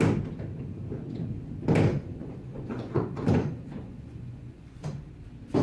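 About five sharp clunks and knocks, the loudest about two seconds in, as a black accessory mount is worked and locked in place in a kayak's accessory rail track, with quieter handling noise between.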